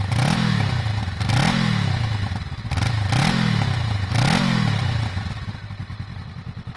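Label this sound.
motorcycle engine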